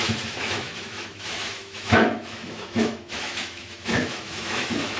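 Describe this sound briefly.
Plastic grocery bag rustling and crinkling while vegetables and containers are put onto refrigerator shelves, with a series of short knocks and clunks as items are set down.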